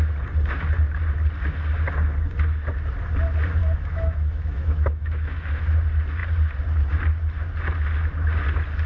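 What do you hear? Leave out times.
Water rushing and splashing along a Dart catamaran's hull as it sails at speed, with a constant low wind rumble on the microphone.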